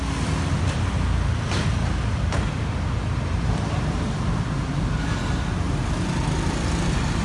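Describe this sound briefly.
Steady low rumble of motor vehicles: a crane truck's engine running and street traffic.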